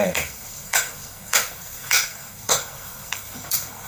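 A short vocal sound, then a person making sharp clicks in an even beat, a little under two a second, growing fainter near the end.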